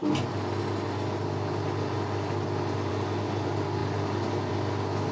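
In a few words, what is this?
lathe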